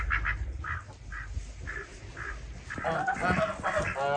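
Farmyard poultry calling: a series of short, clucking calls, then longer, pitched calls from about three seconds in.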